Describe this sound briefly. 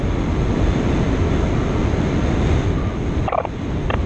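Steady wind noise in the cockpit of a K13 glider in flight.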